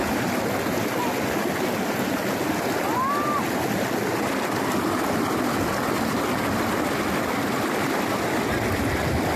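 Shallow stream rushing and splashing over mossy rock ledges in a small cascade: a steady rush of running water.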